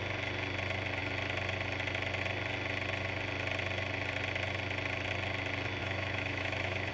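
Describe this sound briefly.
A mixer's engine running steadily at an idle, an unbroken even drone with no change in speed.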